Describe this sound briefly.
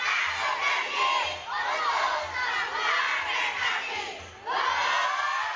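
A large group of children shouting together in several loud bursts, like a chanted yell, with short breaks between the bursts.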